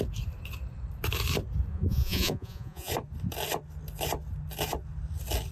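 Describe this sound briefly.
Chef's knife slicing a red onion on a wooden cutting board.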